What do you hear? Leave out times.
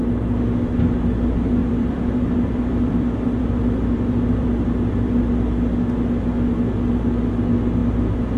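Steady machine hum with a constant low tone over an even rumble, unchanging throughout.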